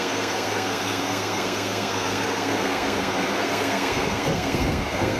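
Steady background noise of a busy market, with a low mechanical hum that stops about three and a half seconds in and gives way to low rumbling.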